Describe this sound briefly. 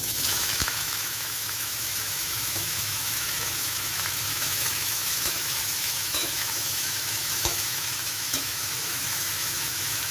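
Chopped gourd sizzling in hot oil in an aluminium kadhai, stirred with a steel spatula that knocks against the pan a few times.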